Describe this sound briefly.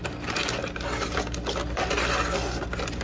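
Plastic seaweed-snack bag crinkling as a hand rummages in it, with a few sharp clicks along the way.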